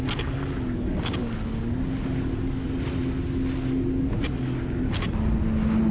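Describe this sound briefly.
Sea-Doo personal watercraft running at speed through choppy water.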